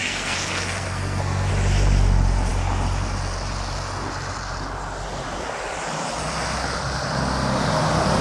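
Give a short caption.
Road traffic passing on a wet street.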